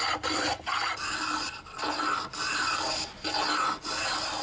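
Hand rasping of a wooden column's corner with a small handheld abrasive block, in a run of repeated rubbing strokes that round the edge over.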